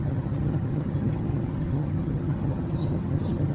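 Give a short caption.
Samsung DC inverter air conditioner's outdoor unit running: a steady hum from the compressor and fan, a steady tone over a low rumble. The system is short of R32 refrigerant, its suction pressure settled at only about 50, which the technician reads as a gas leak.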